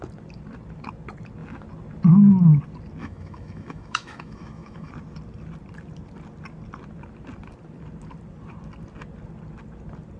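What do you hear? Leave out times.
Close-up mouth sounds of a person eating: soft chewing and small clicks throughout.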